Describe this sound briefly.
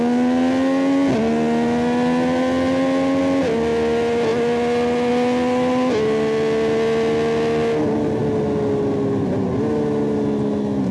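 Yamaha MT-09 SP's three-cylinder CP3 engine through an Akrapovic carbon racing exhaust, heard from on board at track speed.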